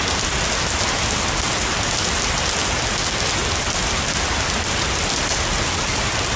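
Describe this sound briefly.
Steady rain falling, an even hiss with many separate drop hits ticking through it.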